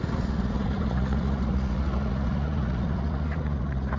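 Heavy truck diesel engine idling steadily, a low even rumble.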